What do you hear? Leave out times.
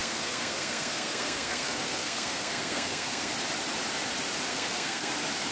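Waterfall pouring onto rock, a steady rushing of water.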